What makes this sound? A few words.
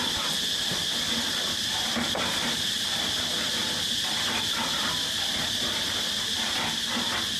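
roof tiles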